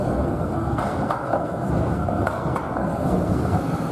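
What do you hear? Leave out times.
Melbourne A-class trams running along a wet city street, with the steady hiss of traffic and tyres on wet road.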